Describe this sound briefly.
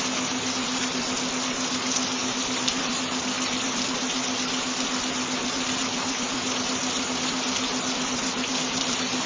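Steady recording of gentle rain, an even hiss with no breaks, layered with a constant low tone.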